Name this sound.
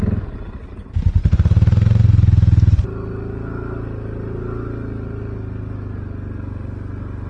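ATV engine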